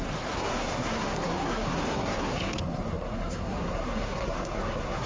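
Steady rushing noise of surf and wind, with the nylon tent fabric rustling now and then as it is shaken out and spread.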